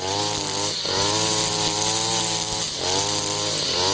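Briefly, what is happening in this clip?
Tabata backpack brush cutter running at high speed, its 2.4 mm nylon line cutting through grass and weeds.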